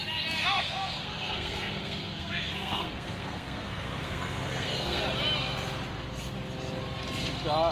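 Scattered distant shouts and calls across an open sports field, over a steady low rumble.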